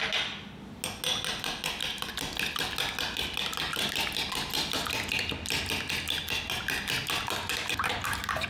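Metal spoon beating raw eggs with seasoning in a glass bowl, clinking against the glass in a fast, even rhythm of about five strokes a second from about a second in.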